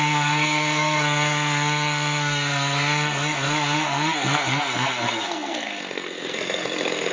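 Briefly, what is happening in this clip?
Two-stroke chainsaw cutting into a tree stump.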